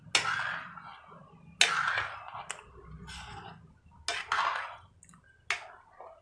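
A metal spoon stirring thin potato curry gravy in a metal pan: a run of short scraping, sloshing strokes, about one every second or so.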